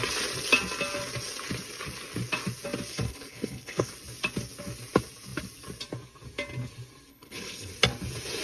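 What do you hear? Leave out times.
Whole spices and curry leaves sizzling in hot oil in a stainless steel pressure-cooker pot, with many sharp pops and crackles from mustard seeds.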